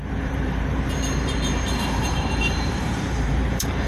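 Hummer H3's engine running steadily, a low hum heard from inside the cabin, with a short sharp click near the end.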